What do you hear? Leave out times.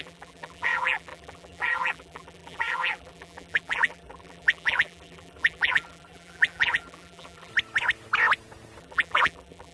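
Quail calling over and over.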